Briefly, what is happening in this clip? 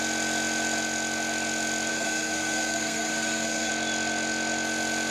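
Air compressor running steadily with a constant hum, feeding a spray gun that is applying PU sealer.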